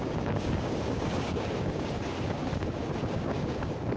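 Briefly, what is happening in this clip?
Train running at speed, heard from an open coach doorway: heavy wind buffeting on the microphone over the steady rumble of the wheels on the rails.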